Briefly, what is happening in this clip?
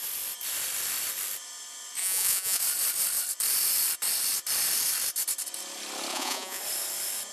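Turning chisel cutting a large hardwood cylinder spinning on a wood lathe.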